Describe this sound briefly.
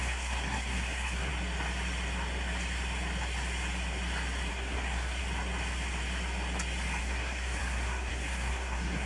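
A compact vacuum-excavation (soil-sucking) machine runs steadily at full suction with a loud low hum.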